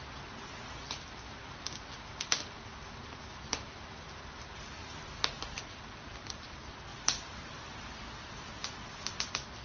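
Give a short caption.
Steady rain hiss, with a branch fire in a metal fire pit crackling: irregular sharp pops and snaps, a few of them coming in quick clusters.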